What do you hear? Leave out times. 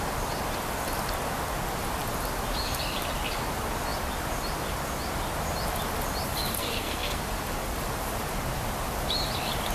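Outdoor ambience: steady background noise.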